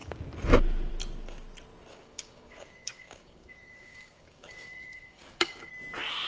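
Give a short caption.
Chopsticks clicking against plates and bowls as food is picked up, with a few sharp knocks.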